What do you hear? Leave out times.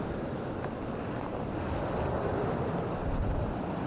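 Steady wind noise on the microphone, with a few faint clicks.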